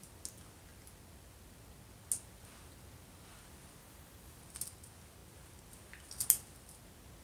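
Hands signing in sign language: a few short, sharp clicks and taps of fingers, nails and rings, the loudest a quick cluster near the end, over quiet room tone.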